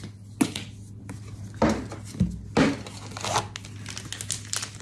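Pokémon booster pack's foil wrapper crinkling and tearing as it is opened, with trading cards being handled. A few sharp clicks come in the first three seconds, then denser crinkling toward the end.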